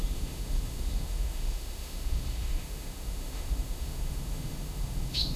Wayland's Smithy, Ashbury, UK - 050 Birsong
Swindon, UK, 19 February 2017